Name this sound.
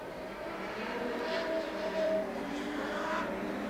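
race car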